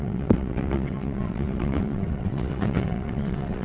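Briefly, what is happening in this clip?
Diesel passenger train running, heard from inside the carriage: a steady engine drone and rumble with a few knocks from the wheels on the track.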